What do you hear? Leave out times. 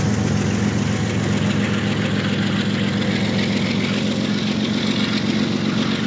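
A freight train passing close by: a CN GE ES44AC diesel locomotive's engine running strongly.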